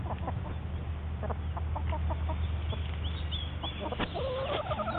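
Chickens clucking in short, repeated calls, with a longer wavering call near the end.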